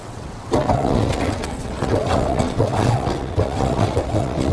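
Box truck's powered liftgate running as it lowers under the heavy compressor load: it starts abruptly about a second in, a low hum with continuous rattling and clanking from the platform.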